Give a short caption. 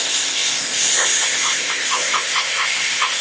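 Corded electric drill boring into pine pallet boards, its motor whine dipping in pitch as the bit bites into the wood and recovering.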